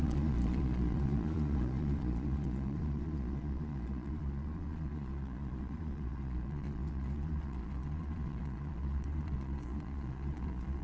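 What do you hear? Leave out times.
Steady low rumble inside the cabin of a Boeing 737-800 airliner, from its engines and the airframe.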